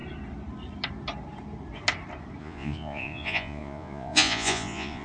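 Sharp clicks and taps of a parakeet moving about its wire cage, a few single knocks and then a quick cluster about four seconds in, the loudest of them.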